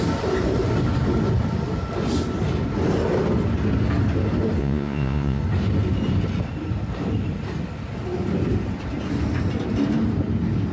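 Freight train rolling past, its wagons rumbling steadily on the rails, with a sudden loud burst of noise at the very start.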